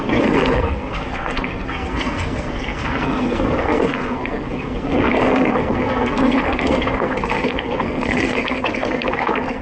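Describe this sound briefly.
Mountain bike rolling down a rough dirt and gravel track: steady tyre noise over the stones, with frequent knocks and rattles from the bike as it hits bumps.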